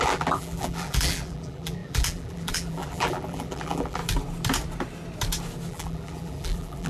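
Scattered light clicks and taps, one or two a second, with a short rustle near the start.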